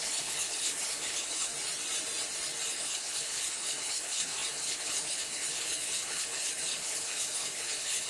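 Cormorant CR600 electric drum coffee roaster running: beans tumbling in the turning drum over a steady hiss. There are no cracks yet, because the beans are still well short of first crack.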